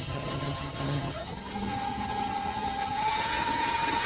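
Percussion massage gun running while pressed against an Apple Watch's screen: a steady motor buzz with a whine that steps up in pitch a few times.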